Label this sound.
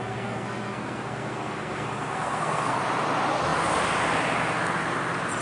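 ship engine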